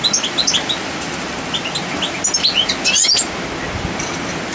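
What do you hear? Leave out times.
Caged European goldfinch twittering in short bursts of quick high chirps.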